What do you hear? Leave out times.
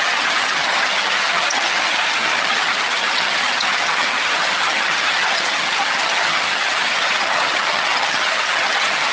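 Steady, even hiss like light rain, with a few faint ticks.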